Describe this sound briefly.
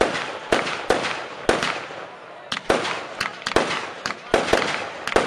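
A Lonestar 100-shot, 20 mm fireworks cake firing in rapid succession.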